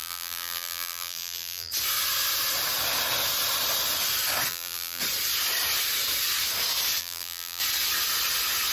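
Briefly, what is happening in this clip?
Garden hose spray nozzle hissing as water soaks grass clippings packed into a plastic trash can. The spray swells and eases as it is moved about.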